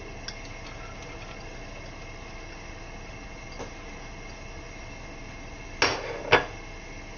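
A utensil clinks lightly against a pan a few times, then clatters twice close together near the end. Under it runs a steady hiss of garlic frying in hot oil.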